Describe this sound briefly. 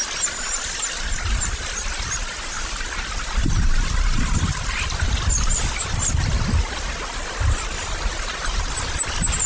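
Steady rush of flowing water, like a stream.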